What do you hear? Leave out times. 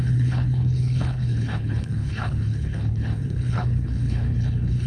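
Spinning rod and reel being worked from a kayak: scattered small clicks and knocks of handling over a steady low hum.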